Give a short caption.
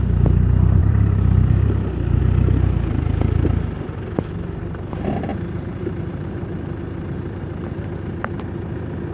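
A Land Rover Discovery's engine idles.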